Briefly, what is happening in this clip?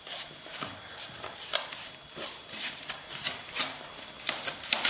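Laminate floor planks being handled and fitted together while a row is laid.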